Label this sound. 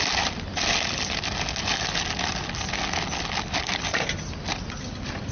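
plastic bag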